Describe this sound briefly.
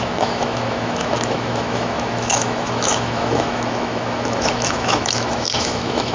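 Close-up biting and chewing of a fried vegetable spring roll (lumpiang gulay): scattered short crunches and mouth clicks.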